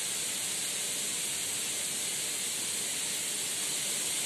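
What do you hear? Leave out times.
Steady, even rushing noise with no rhythm or breaks while a turntable stretch-film wrapping machine runs, turning a water tank and drawing film around it.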